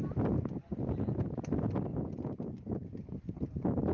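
Wind buffeting the microphone: a loud, ragged rumble that starts abruptly and keeps gusting.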